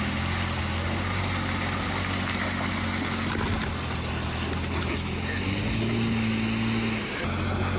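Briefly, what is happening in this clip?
Vehicle engine running with a low drone, revving up and down several times under load while a car is towed through mud.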